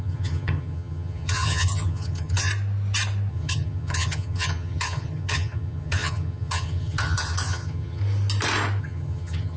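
A metal spoon clinking and scraping against a pan of rigatoni as the pasta is stirred: irregular clinks, about fifteen over several seconds, over a steady low hum.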